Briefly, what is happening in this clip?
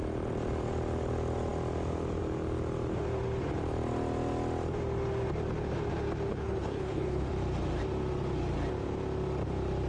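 Ducati 450 air-cooled single-cylinder bevel-drive four-stroke racing engine heard from on board, running hard with its pitch rising and falling again and again as it revs up and drops back.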